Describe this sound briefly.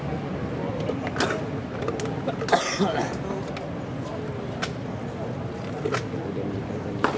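Tennis ball struck by rackets and bouncing on a hard court during a doubles rally: sharp pocks at irregular intervals, over a steady background of voices.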